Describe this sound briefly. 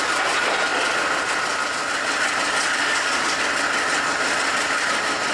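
A freight train rolls past with a steady rumble of wheels and locomotives.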